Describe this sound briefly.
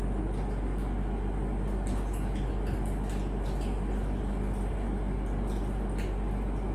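Pani puri being eaten: a few short crisp clicks and crunches as the puri shells are cracked open, handled on the plates and bitten, over a steady low hum.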